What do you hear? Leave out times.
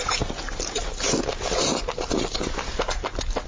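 Close, wet chewing and slurping of enoki mushrooms in chili sauce, picked up on a clip-on microphone: many quick smacking clicks.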